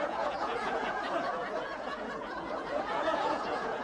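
A crowd of many voices laughing and chattering at once, a dense, steady wash of overlapping laughter.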